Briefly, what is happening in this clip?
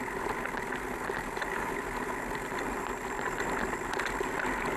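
Bicycle ridden over a rough trail: a steady rolling drone with frequent sharp rattling clicks.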